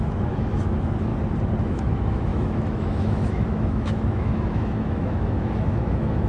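Steady low mechanical rumble with a constant low hum, and a couple of faint ticks.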